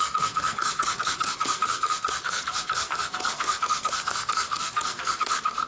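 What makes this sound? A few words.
scrub brush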